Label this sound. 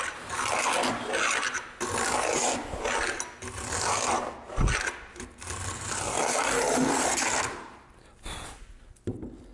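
hand plane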